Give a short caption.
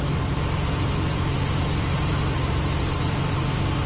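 Helicopter in flight: a loud, steady drone of engine and rotor noise, heaviest in the low end, with no change in pitch or level.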